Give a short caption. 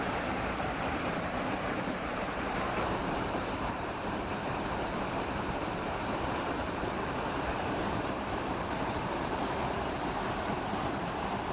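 Steady rush of a small waterfall pouring into a rocky natural pool, a continuous even noise of falling and flowing water.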